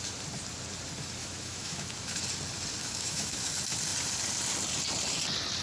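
Rain falling: a steady hiss with scattered drops tapping. The highest part of the hiss cuts off abruptly near the end.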